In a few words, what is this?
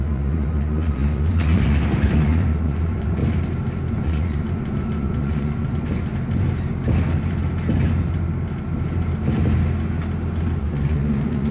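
bus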